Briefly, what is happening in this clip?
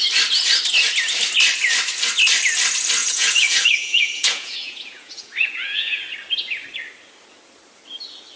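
Small birds chirping and singing, over quick repeated scraping and clicking of a small metal spoon stirring cement in a steel bowl, with a few dull knocks.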